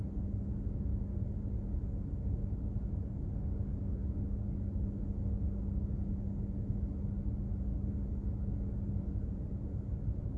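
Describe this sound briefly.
Steady low rumble of a container ship's machinery while underway.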